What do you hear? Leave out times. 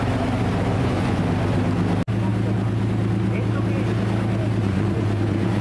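A sightseeing cruise boat's engine heard from on board, running with a steady low drone under a wash of water and wind noise.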